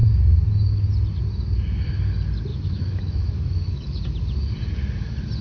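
Outdoor background: a steady low rumble, a thin high insect trill that holds steady throughout, and a few short bird chirps.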